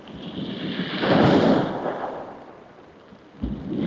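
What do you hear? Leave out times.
Waves breaking on a shingle beach.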